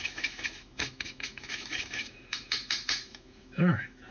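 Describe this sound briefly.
A wooden stir stick scraping and stirring oil paint in a well of a metal paint palette, mixing a pin wash.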